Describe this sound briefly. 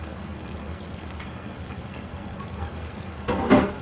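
Pork adobo sauce simmering and sizzling in a pan while a wooden spatula stirs the meat, with a few sharp knocks against the pan or lid.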